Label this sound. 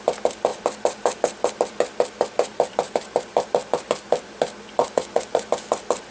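stencil brush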